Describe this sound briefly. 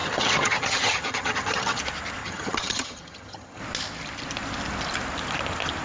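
Black German Shepherd lapping water from a collapsible bowl: a run of quick, irregular wet clicks and splashes from its tongue.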